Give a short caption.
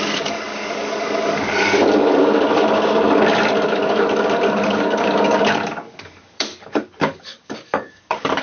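Benchtop drill press running with a Forstner bit boring into a wooden board.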